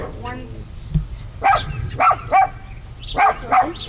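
A small dog barking: a run of about five short, high barks through the second half.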